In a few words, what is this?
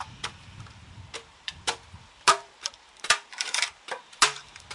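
knocks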